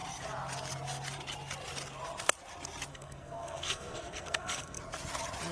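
Scissors snipping and scraping through an egg tray as pieces are cut out, with one sharp snap about two and a half seconds in. A steady low hum runs underneath.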